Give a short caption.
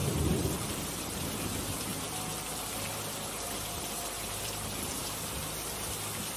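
Steady rain falling.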